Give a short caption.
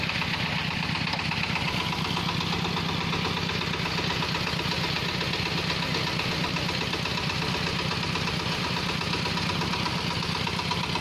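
Stationary diesel engine running steadily at constant speed with a fast, even chugging, driving a clay-brick extruder as it pushes out a column of clay.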